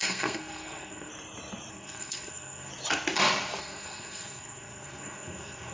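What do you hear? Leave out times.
A steady high-pitched insect trill runs on underneath, with a few sharp clicks.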